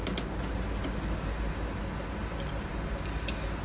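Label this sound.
metal parts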